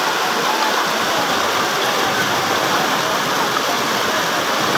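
Muddy flash floodwater rushing steadily down a street, a continuous noise of churning water.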